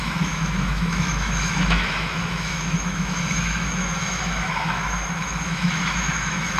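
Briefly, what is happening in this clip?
Ice hockey rink sound during play: a steady low hum under the scrape of skates on ice, with occasional sharp knocks of sticks and puck.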